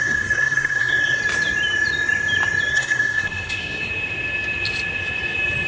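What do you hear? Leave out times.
Rainforest ambience.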